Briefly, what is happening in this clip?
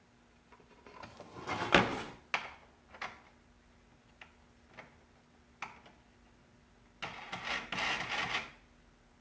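Wooden jig pieces being handled and fitted together on a workbench.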